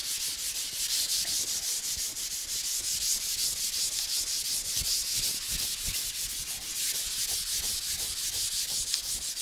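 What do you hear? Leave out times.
220-grit sandpaper on a hand sanding block scraping over a primed car fender in quick back-and-forth strokes, block-sanding the primer down through a guide coat.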